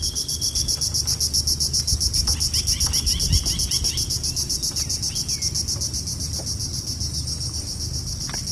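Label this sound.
insects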